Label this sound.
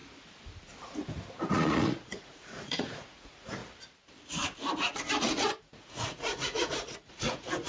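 hand saw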